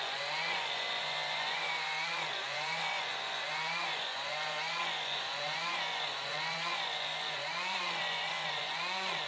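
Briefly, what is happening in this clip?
Chainsaw cutting into a boat's wooden stern post at full throttle, its pitch wavering as the chain bites.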